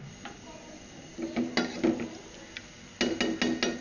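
Silicone spatula scraping and knocking against a metal cooking pot while a curry masala is stirred. A few strokes come about one and a half seconds in, then a quick run of four or five knocks near the end, and the pot rings briefly with each knock.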